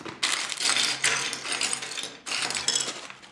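Small plastic LEGO pieces rattling and clicking inside a crinkly plastic bag as it is handled, in three bursts of about a second each.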